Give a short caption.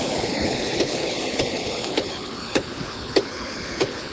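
Gas-cutting torch flame hissing steadily as it heats a screw hole in a concrete railway sleeper to free a stuck screw.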